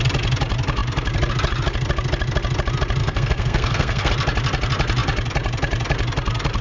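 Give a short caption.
UTB U445 tractor's four-cylinder diesel engine idling with a steady low, even beat.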